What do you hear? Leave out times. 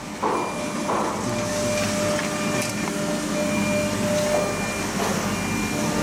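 CNC door lock machine running.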